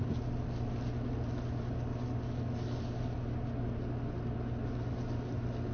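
Steady low electric hum of sandwich-shop counter equipment, with a few faint handling clicks about half a second in and a brief rustle around the middle.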